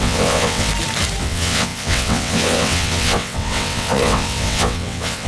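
Wooden spatula stirring and scraping raw basmati rice, minced meat and ground spices around a hot frying pan, the grains rustling over a steady sizzle, with short scrapes every half second or so.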